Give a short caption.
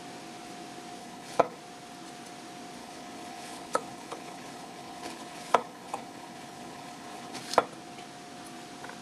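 Teruyasu Fujiwara chef's knife slicing through mushrooms and knocking on a wooden cutting board.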